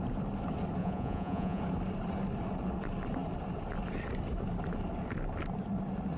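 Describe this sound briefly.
Steady rumble of a cyclocross bike rolling over a dirt trail, with wind buffeting the bike-mounted camera's microphone and scattered small ticks.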